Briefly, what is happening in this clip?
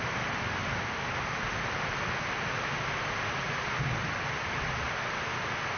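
Heavy tropical downpour falling steadily on wet pavement and roofs, a dense unbroken hiss of rain.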